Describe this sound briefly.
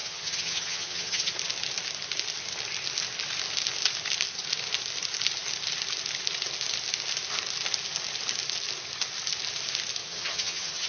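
Hail 2 to 3 cm across falling with rain onto wet terracotta tiles and paving: a steady dense hiss of rain, peppered throughout with sharp ticks of hailstones striking.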